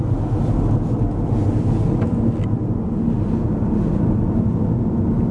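Steady low road and wind rumble inside a moving car's cabin.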